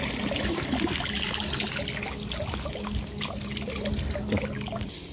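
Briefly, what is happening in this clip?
Shallow river water splashing and trickling as hands work a gill net in it, water dripping off the net and hands.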